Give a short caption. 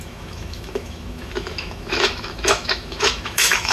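Close-miked chewing of okra dipped in ketchup, with wet mouth clicks and small crunches.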